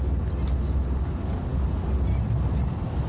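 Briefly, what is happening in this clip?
Boat engines running steadily, with wind rumbling on the microphone.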